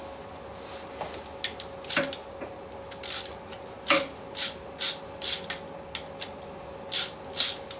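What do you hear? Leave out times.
Clusters of short, sharp mechanical clicks and scraping strokes from hand tools working on the ATV's wiring, over a steady hum.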